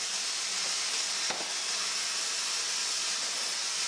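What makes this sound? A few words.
hiss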